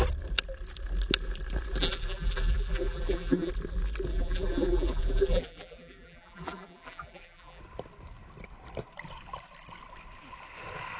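Underwater sound picked up by a diving camera: a loud low rush of moving water with scattered clicks. About five and a half seconds in it drops sharply to a much quieter, faint crackling.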